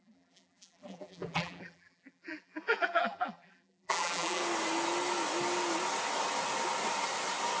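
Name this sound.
hair dryer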